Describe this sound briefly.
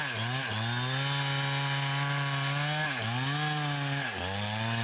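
Chainsaw cutting wood, its engine pitch dipping again and again as the chain bites and rising back between cuts.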